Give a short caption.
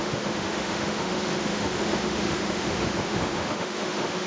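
Boat engine running at a steady speed with a constant hum, under the hiss of rushing water and wind buffeting the microphone.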